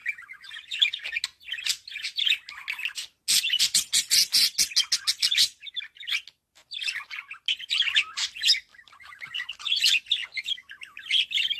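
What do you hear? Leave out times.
Budgerigars chattering and warbling in a near-continuous stream of fast chirps and squeaks.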